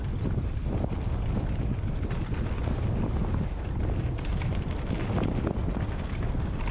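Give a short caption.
Wind buffeting the microphone of a helmet-mounted camera on a fast mountain-bike descent, over the crunch of tyres on a dry dirt trail and the knocks and rattles of the bike over bumps.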